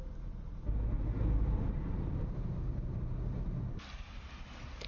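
Car driving noise heard inside the cabin: a steady low rumble that grows louder about a second in. About four seconds in it cuts abruptly to a quieter, even outdoor hiss.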